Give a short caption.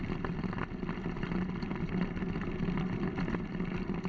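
Steady, muffled rumble of a mountain bike ride on a dirt towpath: tyres rolling and wind on a GoPro's microphone, unbroken and even in level.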